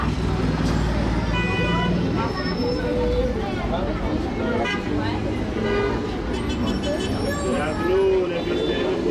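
Street traffic with car horns tooting over a low rumble, and people's voices. The sound cuts in suddenly at the start.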